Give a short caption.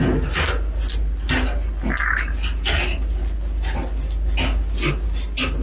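Yellow-crowned Amazon parrot biting and chewing a piece of green plant stalk held in its foot.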